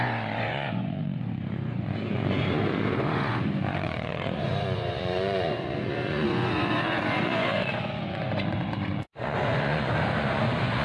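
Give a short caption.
Dirt-bike engines racing past on a dirt track, revving up and down in pitch as the riders work the throttle.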